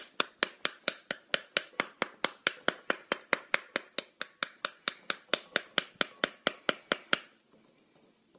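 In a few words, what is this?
spoon tapping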